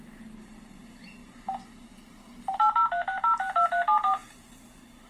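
Telephone keypad tones as a number is dialed: one beep a little under two seconds in, then a quick run of about a dozen beeps. A steady phone-line tone sets in right at the end.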